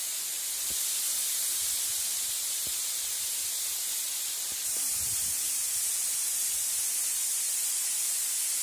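Sivəkəran waterfall pouring down a rock face and splashing over boulders into a pool, a steady rushing hiss. It steps louder about half a second in and again about four and a half seconds in. A few soft low bumps sound under it.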